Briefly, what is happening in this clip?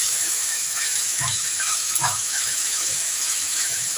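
Chicken and onions sizzling as they fry over a high flame in a non-stick frying pan, a steady hiss, with a few short scrapes and taps of a spatula as they are stirred.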